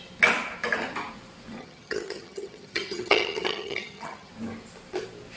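Small pieces of ice clinking and knocking, irregular short clicks, as they are put into a rubber ice bag from a metal kidney dish.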